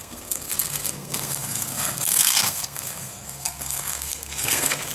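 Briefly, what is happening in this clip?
Disposable nappies being handled and a used one rolled up, their plastic backing and wrapping crinkling and rustling in irregular bursts.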